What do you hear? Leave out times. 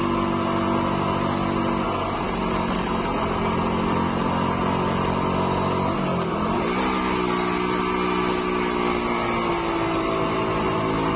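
Engine of the vehicle being driven, running steadily under load on a climb.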